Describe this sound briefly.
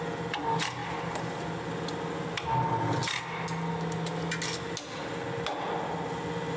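Forging press running with a steady hum while a hot axe head is worked in its dies.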